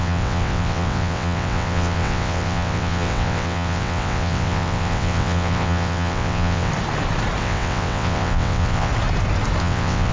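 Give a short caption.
Steady rain falling, a dense even patter with a low rumble underneath.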